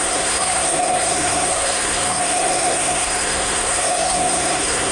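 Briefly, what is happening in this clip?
Dyson Small Ball upright vacuum cleaner running with a steady whine. Its suction is working but its brushroll is dead and not turning.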